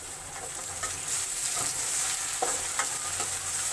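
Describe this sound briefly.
Chopped tomatoes sizzling as they go into hot oil with frying onions in a metal kadhai, while a spatula stirs and scrapes the pan.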